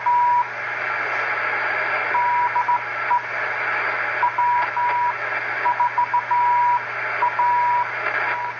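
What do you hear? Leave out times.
Morse code (CW) on the 40-metre ham band heard through a Drake 2-C shortwave receiver: a single tone of about 1 kHz keyed in dots and dashes, over a constant hiss of band noise and a low steady hum.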